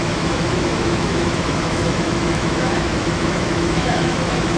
Medan Gopeng, Ipoh, Perak, Malaysia - drone log 22/02/2013
Ipoh bus terminal
(zoom h2, build in mic)
22 February 2013